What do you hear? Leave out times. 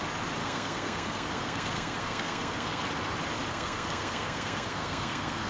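City street traffic noise: a steady hum of cars at an intersection.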